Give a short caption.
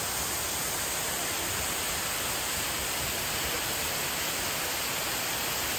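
Waterfall rushing, a steady wash of falling water, with wind buffeting the microphone in gusts.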